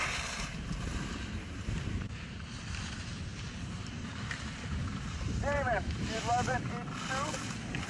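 Wind buffeting the microphone in a steady low rumble. At the very start a skier's edges scrape the snow in a fading hiss, and about six seconds in a distant voice calls out three times.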